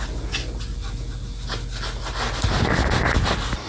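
Ultra-fine Scotch-Brite pad lightly scuffing the lacquered finish of a guitar neck before painting. Faint rubbing, with a few louder scratchy strokes about three seconds in.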